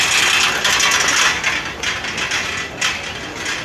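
Wheeled luggage rolling over the platform paving: a rapid rattling clatter of small hard wheels, loudest in the first second and a half, with another burst about three seconds in.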